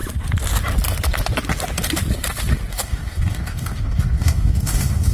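Hoofbeats of a dun horse galloping under a rider over dry dirt: a fast, irregular drumming of hooves.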